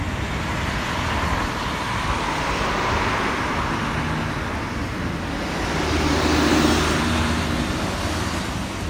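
Passing road vehicles: a steady rushing noise that swells as one goes by about one and a half to three and a half seconds in, and again, louder and with a low engine hum, as another passes about five and a half to six and a half seconds in.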